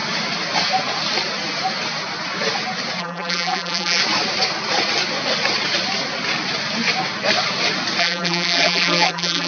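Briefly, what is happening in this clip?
Steady outdoor background noise with indistinct voices.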